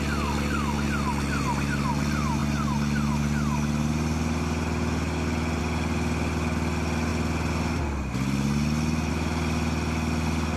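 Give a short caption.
Ajax Fiori Argo 2000 self-loading concrete mixer's diesel engine running under working load.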